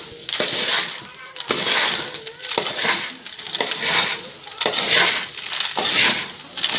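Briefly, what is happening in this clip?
Freshly roasted, still-hot coffee beans being stirred by hand in a perforated metal basin.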